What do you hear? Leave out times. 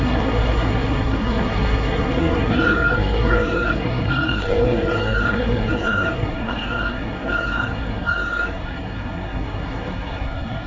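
XCMG XC7-SV12 skid steer loader's diesel engine running as it manoeuvres.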